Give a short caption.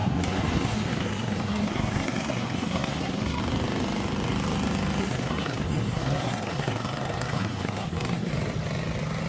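Engines of heavy six-wheel-drive off-road trucks running hard as they churn through mud, a loud low drone whose pitch rises and falls with the throttle.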